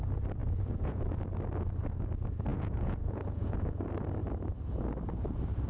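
Loud, steady wind rumble on the microphone over the engine and road noise of a moving vehicle in traffic.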